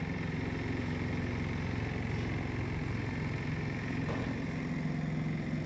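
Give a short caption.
Tipper truck's diesel engine idling steadily.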